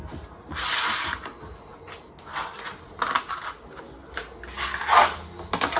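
Handling of a rigid plastic cutting template and vinyl plank pieces on a floor: a short scrape of plastic sliding over the floor about half a second in, a few light clicks, and a quick run of sharper clacks near the end as pieces are set down.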